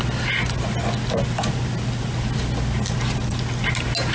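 A few faint clicks and ticks of crimping pliers squeezing an uninsulated butt connector onto a wire, scattered over a low steady hum.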